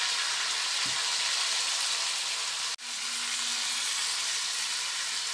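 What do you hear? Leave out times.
Vegetable chow mein noodles sizzling in a hot kadhai over a high gas flame, a steady frying hiss.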